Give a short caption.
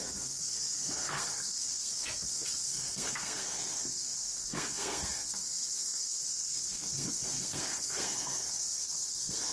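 Large kitchen knife chopping lamb heart and kidneys on a wooden cutting board.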